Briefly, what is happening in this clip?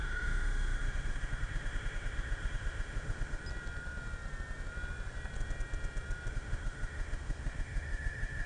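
Radio-controlled model helicopter flying overhead: a steady high whine from its motor and rotors that dips and rises slightly in pitch as the throttle changes, over a low rumble of wind on the microphone.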